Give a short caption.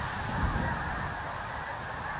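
A huge flock of snow geese calling all at once, a dense, unbroken din of overlapping honks and yelps. A few low rumbles rise under it.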